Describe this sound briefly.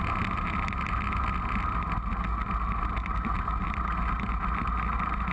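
A four-wheeler's engine running steadily while the ATV is driven across rough grass, with wind buffeting the microphone.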